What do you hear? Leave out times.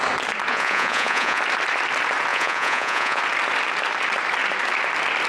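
Audience applause that breaks out suddenly and keeps up at an even level.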